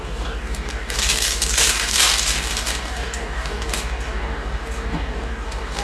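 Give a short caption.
Sports card packs and their box being handled and opened by hand.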